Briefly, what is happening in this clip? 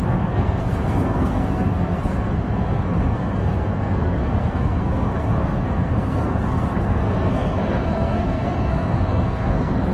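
Running noise heard inside a JR West 223 series 2500-subseries electric multiple unit motor car under way: a steady, loud, low rumble of wheels on rail and running gear, without clear change through the stretch.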